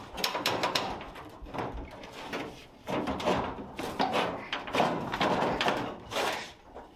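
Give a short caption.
The door glass of a 1976 Chevy K10 being worked out of the door: the pane scraping and clunking against its metal channel and the door frame, with the door rattling, in a series of irregular scrapes and knocks.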